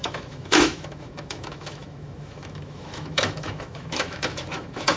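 Plastic clicks and knocks of an HP Laser MFP 137fnw laser printer's covers being shut after its toner cartridge is installed: one loud clunk about a second in, then scattered lighter clicks.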